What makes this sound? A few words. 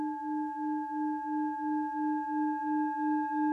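singing bowl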